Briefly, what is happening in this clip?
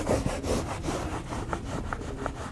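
Shoe shine rag rubbed quickly back and forth over a tooled leather saddle, a faint steady run of rubbing strokes as the leather is buffed to a shine.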